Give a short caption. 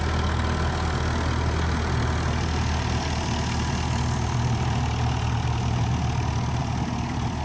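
Massey Ferguson 165 tractor engine running steadily under load while pulling a rotary cutter through grass.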